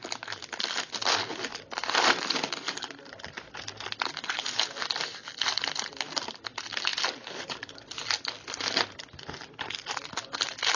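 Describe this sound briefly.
Foil wrappers of trading card packs crinkling as they are handled and opened, a continuous run of irregular rustles and crackles.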